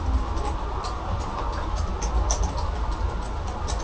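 Low rumble of movement on a clip-on microphone, with faint irregular ticks and rustles from sheets of paper being handled.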